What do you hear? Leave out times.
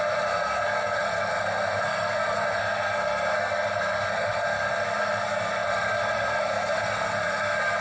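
A small electric blower running steadily, a constant whir with several steady tones in it.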